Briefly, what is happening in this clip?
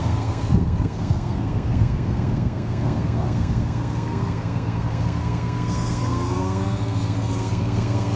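Kobelco hydraulic excavator's diesel engine running as the machine travels under its own power.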